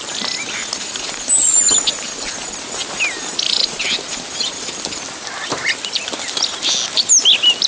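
Bush ambience of scattered short, high chirps and whistles. About one and a half seconds in there is a fast, very high insect pulsing that lasts about a second and a half.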